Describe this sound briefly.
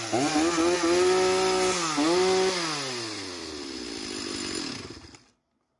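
Two-stroke chainsaw engines revved over and over at no load, the pitch climbing and falling with each blip of the throttle.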